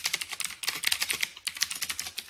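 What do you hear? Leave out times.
Computer keyboard typing: a rapid run of keystrokes.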